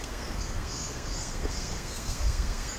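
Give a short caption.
Microphone background noise: a low rumble with a continuous layer of dense, high-pitched chirping over it.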